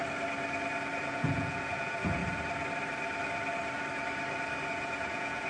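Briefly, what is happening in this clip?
Bomar STG 260 GA automatic metal-cutting band saw running, its drive and blade giving a steady whine of several tones.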